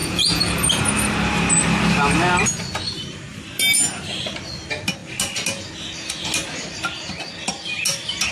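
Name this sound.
birds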